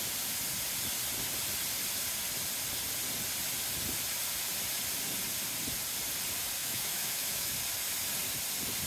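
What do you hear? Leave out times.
A tall waterfall plunging down a rock face onto boulders and into a pool: a steady, even hiss of falling water.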